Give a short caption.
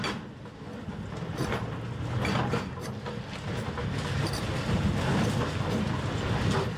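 Doosan excavators' diesel engines running under Epiroc hydraulic breaker hammers pounding a concrete bridge deck, with irregular sharp knocks and clatter as the concrete breaks up.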